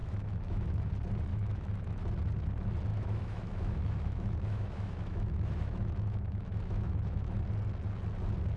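Helicopter in flight heard from its open side door: steady, loud rotor and engine noise mixed with wind rushing over the microphone, heaviest in the deep bass.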